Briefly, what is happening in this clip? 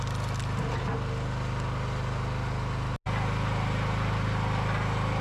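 Engine-driven hydraulic log splitter running steadily, its note shifting a few times, as logs are pushed through the splitting wedge.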